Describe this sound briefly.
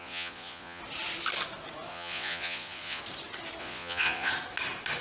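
Ends of the bamboo sticks of a stick stool being knocked with a hand-held block, sharp woody knocks that tap the longer sticks down until the stool stands level.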